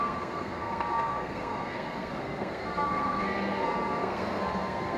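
An electric commuter train running through the station: a steady rumble with thin, high squealing tones that come and go.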